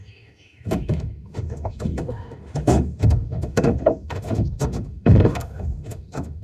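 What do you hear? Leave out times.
Irregular knocks, thunks and rustling as a freshly caught bream is handled in a small fishing boat.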